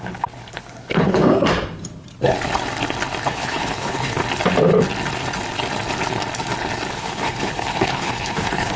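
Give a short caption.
Sukiyaki simmering and bubbling in a black pot, stirred with chopsticks.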